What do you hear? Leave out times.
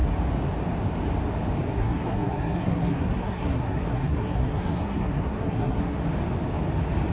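Steady rumble and rush of an R160 subway car running at speed, wheels on rail, heard from inside the car in a tunnel. It stays even throughout, with no clicks, brake squeal or change in pitch.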